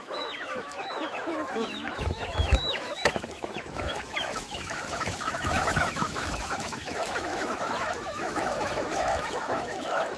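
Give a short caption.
A flock of chickens clucking and calling as they crowd in to peck at a food treat.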